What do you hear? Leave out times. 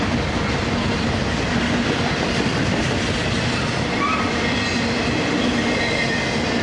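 Double-stack intermodal container cars of a freight train rolling steadily past: the loud, even noise of steel wheels on rail, with a steady low hum underneath.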